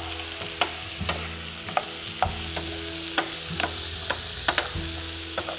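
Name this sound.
frying pan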